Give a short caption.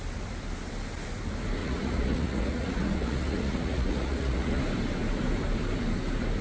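Harbour ferry's engine running, with the wake churning and rushing behind the stern.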